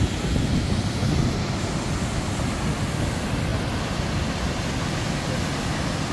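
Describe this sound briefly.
Steady, loud rushing of the Youghiogheny River's falls and rapids: an even wash of water noise with no breaks.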